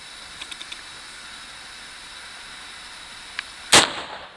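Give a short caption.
AR-15 rifle in 5.56 fired in slow semi-automatic.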